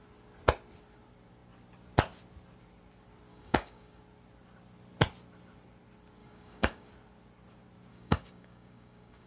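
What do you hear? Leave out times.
Hands slapping the shoulder and lower back in time with a swinging-arm qigong movement.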